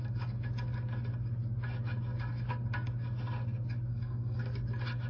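Plastic parts of a toilet tank lever being handled and fitted: a couple of sharp clicks right at the start, then light scattered clicks and rubbing, over a steady low hum.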